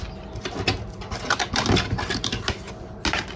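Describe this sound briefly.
Plastic Blu-ray case being handled: irregular sharp clicks and snaps as the case is opened, the disc is pressed onto its centre hub and the case is shut.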